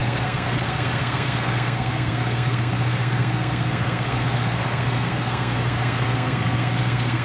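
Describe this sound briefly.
A boat's engine and fire pump running with a steady low drone while the water cannon sprays, with a constant hiss over it.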